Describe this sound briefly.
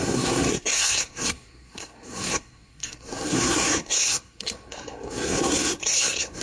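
Round chainsaw file rasping across the cutter teeth of a saw chain, sharpening them to a thin edge.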